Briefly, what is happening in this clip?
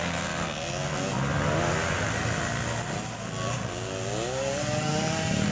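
Dirt bike engine revving hard on a muddy trail, its pitch rising and falling over and over as the rider works the throttle.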